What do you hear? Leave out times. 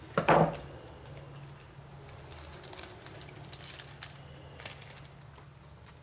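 Hammer blows on a small part on a workbench: about a dozen sharp knocks, mostly in quick bursts of three or four.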